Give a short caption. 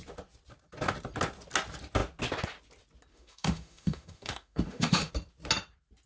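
Irregular clanks, knocks and scrapes of a kitchen faucet, its supply hoses and hand tools being handled against a stainless steel sink as the old faucet is pulled out of the sink deck.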